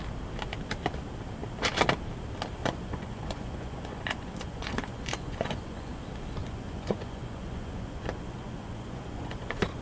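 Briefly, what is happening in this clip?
Origami paper crinkling and rustling as fingers crease and fold it: irregular small clicks and crackles, with a few sharper snaps of the paper.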